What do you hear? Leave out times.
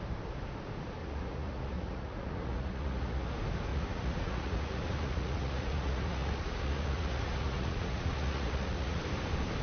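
Huka Falls on the Waikato River: a steady roar of a large volume of water rushing out of a narrow volcanic-rock ravine and crashing into the pool below.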